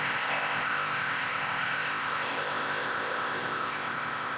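Milling machine end mill cutting wrench flats on a threaded flywheel-puller body: a steady cutting noise with a constant whine and a low hum from the spindle.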